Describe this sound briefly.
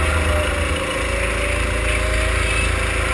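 Racing kart engine running hard on track.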